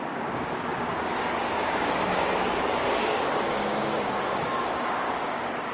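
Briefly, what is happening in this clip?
Road traffic.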